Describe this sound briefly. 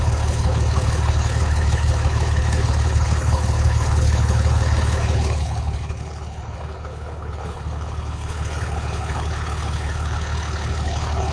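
A 2004 Dodge Ram's 5.9 Cummins diesel idling steadily.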